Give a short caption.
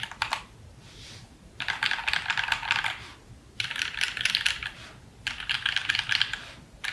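Typing on a Mercury65 prototype mechanical keyboard with a brass plate, lubed Alpaca linear switches and GMK Olivia keycaps: fast, continuous keystroke clicks.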